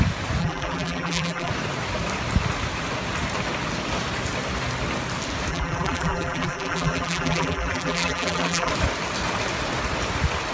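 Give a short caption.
Heavy rain falling on open lake water: a steady hiss of countless drops striking the surface. Irregular low rumbles come and go underneath.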